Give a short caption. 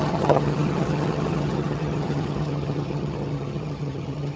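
Pickup truck engine running with a steady low hum that slowly grows quieter.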